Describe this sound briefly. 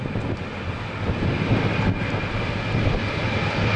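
Airbus A330-303 on its takeoff roll, its two GE CF6-80E1 turbofans at takeoff thrust.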